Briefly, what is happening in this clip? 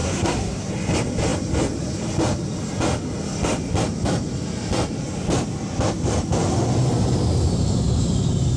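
Twin jet engines taken from a British Hawker aircraft running in a fire truck with a steady roar and a rising whine.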